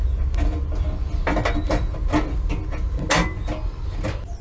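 Wire pan supports of a two-burner gas stove being set back onto the metal stove top by hand, a series of light knocks and clinks with one sharper knock about three seconds in.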